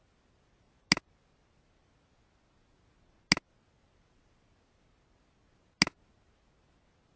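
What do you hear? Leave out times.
Computer mouse button clicks.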